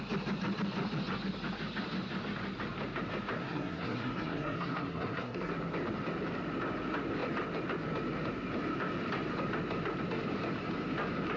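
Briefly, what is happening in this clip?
UTA WT class 2-6-4 tank engine (a 'Jeep') running with a passenger train.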